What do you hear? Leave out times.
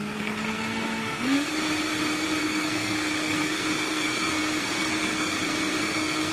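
Countertop blender motor running on a liquid salsa.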